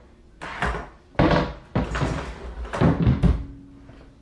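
Kitchen clatter: several sharp knocks and bangs a second or so apart, from things being handled and set down in a kitchen.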